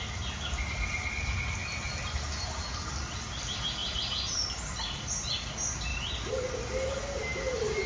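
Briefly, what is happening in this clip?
Small birds chirping and trilling.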